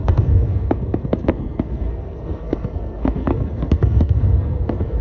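Aerial firework shells bursting in quick succession: sharp cracks and bangs several times a second over a steady low rumble.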